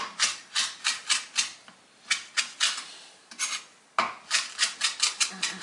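Knife chopping scallions finely on a cutting board: runs of quick, sharp taps, the fastest run near the end at about five strokes a second.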